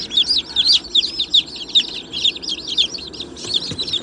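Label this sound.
chicks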